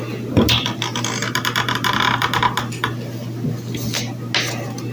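Felt-tip markers scratching on paper: a quick run of short drawing and colouring strokes, with a knock on the table about half a second in.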